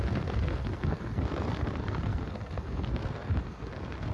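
Steady wind noise buffeting the microphone over the low rumble of a moving motorcycle, a Bajaj Pulsar N160 on the road.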